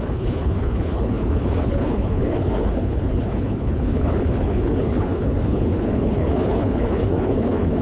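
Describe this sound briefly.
New York City subway train pulling out along the platform.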